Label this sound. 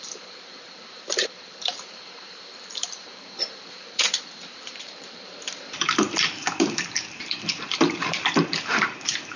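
spoon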